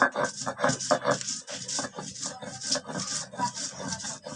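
Cylindrical stone roller (nora) rubbing back and forth on a flat grinding stone (shil), crushing fresh coriander leaves into a paste. It goes in quick, evenly repeated gritty strokes, several a second.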